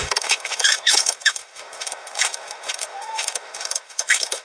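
Ratchet and socket breaking loose the main bearing cap bolts on an Audi 2.0 FSI engine block: scattered short squeaks and clicks at irregular intervals.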